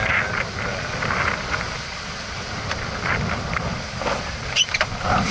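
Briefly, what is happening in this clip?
Wind buffeting the microphone and water rushing past the hull of a small sailing yacht.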